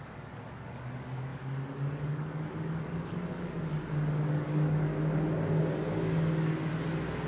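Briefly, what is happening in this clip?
Traffic noise.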